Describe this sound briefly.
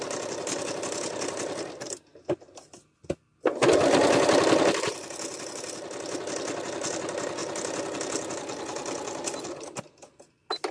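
Electric sewing machine stitching in runs.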